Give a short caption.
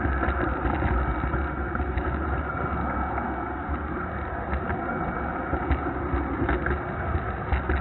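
Model-railroad flat car rolling along the track, heard from the camera riding on it: a steady running whirr and rumble of wheels on rail, with irregular small clicks over rail joints.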